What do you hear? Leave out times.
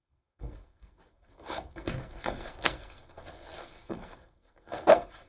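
Cardboard trading-card boxes being handled and 2023 Panini Phoenix Football foil packs being torn open.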